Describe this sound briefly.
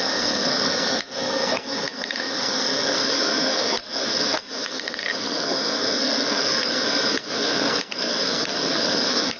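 Hand hammer striking a red-hot steel hoe blade on an anvil.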